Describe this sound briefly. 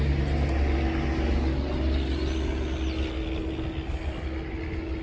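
New Jersey Transit diesel-hauled commuter train pulling out, its locomotive engine running with a steady low drone as the double-deck passenger cars roll past on the rails.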